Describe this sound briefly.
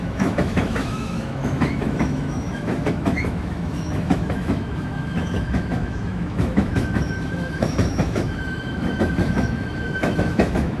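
White Pass & Yukon Route narrow-gauge passenger train running on the rails: a steady rumble with rapid wheel clatter and knocks.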